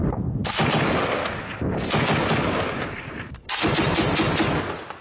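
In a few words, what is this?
machine gun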